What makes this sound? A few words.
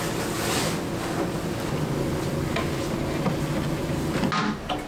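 toilet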